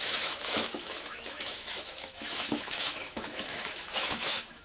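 Wrapping paper tearing and crinkling in repeated rustling bursts as a present is unwrapped, with the loudest rip about four and a half seconds in.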